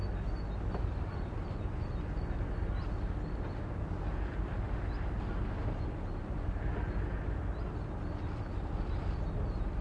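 Harbour ambience: a steady low rumble, with a small bird chirping repeatedly in short high notes and a single brief click near the end.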